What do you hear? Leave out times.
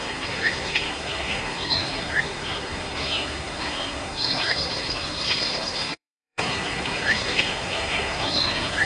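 An animal chewing crunchy food: a quick, irregular run of crisp crunches.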